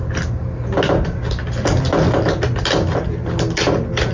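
Hard plastic toy car playset pieces clacking as they are handled: a string of sharp clicks and knocks, the loudest about halfway through.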